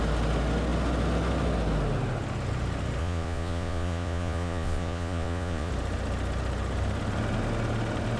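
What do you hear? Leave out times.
A vehicle's engine running steadily while driving, with road noise. The low engine note shifts several times.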